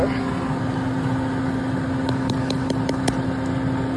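Air fryer oven door shut with a single thump, then the air fryer running with a steady hum from its fan.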